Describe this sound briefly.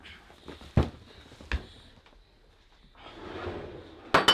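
Hard objects knocking and clinking: two sharp knocks, a rustling swell.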